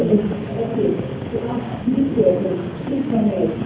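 A lecturer's voice talking on, muffled and thin, with little above the low and middle range.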